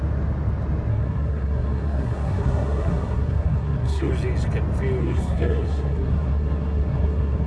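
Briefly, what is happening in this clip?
Semi truck's diesel engine and tyre noise droning steadily inside the cab while cruising at highway speed.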